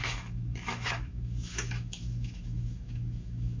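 Paper rustling and sliding in several short strokes as a hand smooths sheets of paper flat over a towel. A steady low hum runs underneath.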